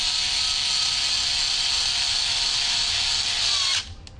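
Small cordless electric screwdriver running steadily as it drives a screw into a plastic RC crawler skid plate. Its whine drops slightly as the screw seats, then stops about four seconds in.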